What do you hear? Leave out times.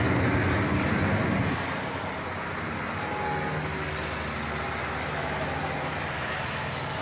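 Heavily loaded truck driving along the road, its engine running with road and traffic noise.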